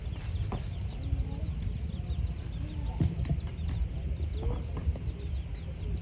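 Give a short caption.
Fowl and birds calling: many short high chirps and some lower clucking calls over a steady low rumble, with a few sharp clicks.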